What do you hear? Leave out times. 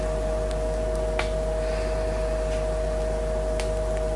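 Crust of a loaf of bread crackling as it cools after baking: sparse, irregular faint clicks, about a dozen, over a steady hum.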